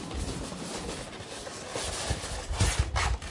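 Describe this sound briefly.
Polystyrene foam packing box being handled and its lid pulled off, foam rubbing and scraping against foam with scattered knocks.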